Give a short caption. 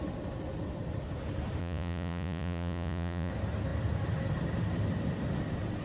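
NASA 'space sound' for Neptune, a recording of spacecraft radio emissions converted to audio. It is a steady, low rumbling drone of noise with a few faint held tones above it.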